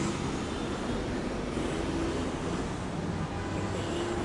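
Busy city road traffic: buses and cars running close by, a steady engine rumble.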